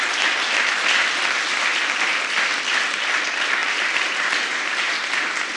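Audience applauding, many people clapping together.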